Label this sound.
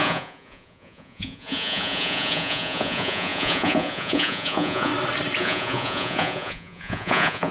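tap water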